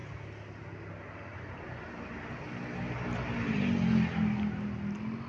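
A motor vehicle passing close by: its engine hum grows louder to a peak about four seconds in, then fades as it moves away.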